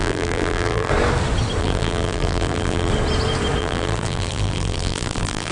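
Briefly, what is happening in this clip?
Street sound of a car passing.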